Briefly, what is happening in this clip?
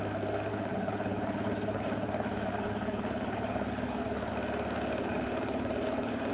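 Homemade Bedini SG pulse motor, a magnet rotor wheel driven by pulsed coils, running up to speed with a steady hum.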